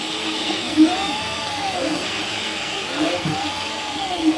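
Prusa MK4 3D printer's stepper motors whining as the print head circles a single-walled cylinder: pitches glide up and back down in arcs about a second long, again and again, over a steady hiss.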